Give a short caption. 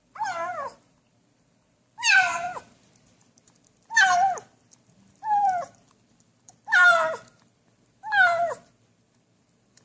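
Tabby kitten meowing while licking food from a spoon.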